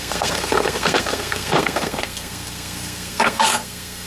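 A run of light metallic clicks and clinks, then two sharper metal clicks about three and a half seconds in, one of them ringing briefly.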